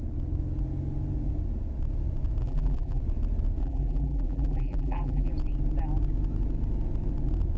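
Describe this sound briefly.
Mercedes-Benz car driving, heard from inside the cabin: a steady low rumble of engine and road noise.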